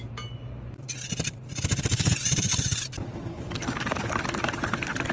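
A metal scraper scraping a failed resin 3D print and its supports off the printer's build plate. It opens with a few sharp clicks, grows loud and rough about a second in, and then settles into a quieter, steady rasping.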